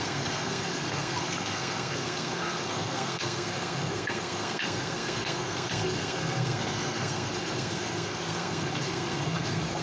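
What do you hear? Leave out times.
Marinated mutton sizzling in hot ghee in a frying pan.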